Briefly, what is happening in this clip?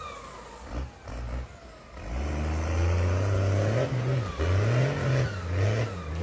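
Jeep engine revving hard in repeated bursts, the revs climbing and falling as the wheels spin for grip on a snowy, muddy climb.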